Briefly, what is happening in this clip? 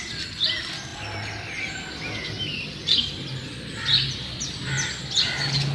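Small birds chirping throughout.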